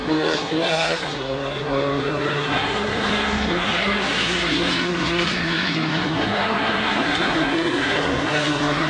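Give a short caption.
Pagani Zonda GR's 6-litre Mercedes-Benz AMG V12 race engine at speed. Its pitch climbs through the gears and drops sharply at each upshift, rising and falling repeatedly as the car accelerates and slows for corners.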